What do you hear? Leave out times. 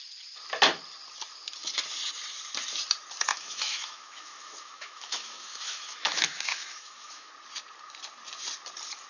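Paper being handled and cut at a craft table: scattered rustles and small clicks.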